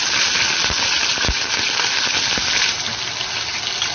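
Sliced green chillies sizzling in hot oil with cumin seeds and crushed red chilli in a frying pan, a steady hiss with a few faint knocks in the first half. The hiss eases a little about three seconds in.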